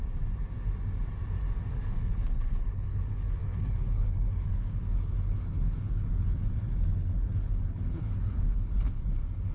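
Steady low rumble of a car driving, heard from inside the cabin: engine and tyre noise on the road.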